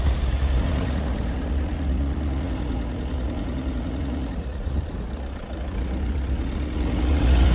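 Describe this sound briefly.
Citroën C8 minivan driving along a rough grassy dirt track: engine running with a low rumble from the tyres and body over the uneven ground.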